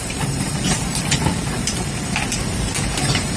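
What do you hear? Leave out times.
Scattered clicks and light metallic clinks of hands working wire connectors and a screwdriver on an air-conditioner control board in its sheet-metal housing, over a steady low hum.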